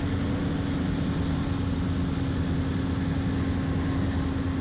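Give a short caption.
Cessna 172's piston engine and propeller droning steadily, heard from inside the cabin while on approach to land.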